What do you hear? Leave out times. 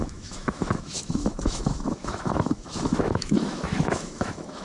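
Footsteps crunching on snow and ice, with scattered sharp knocks and scrapes, over a low rumble of wind on the microphone.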